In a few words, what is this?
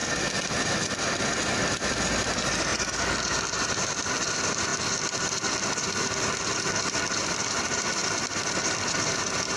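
welding arc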